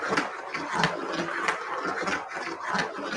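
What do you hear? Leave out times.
Steel marbles rolling around a 3D-printed plastic magnetic ring track, a continuous rattling with frequent sharp clicks.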